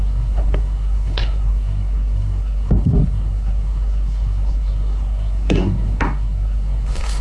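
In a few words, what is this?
fishbowl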